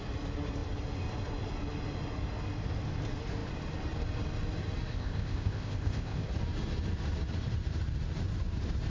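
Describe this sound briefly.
Freight train of a mixed manifest rolling steadily past, its cars' wheels running on the rails in a continuous rumble.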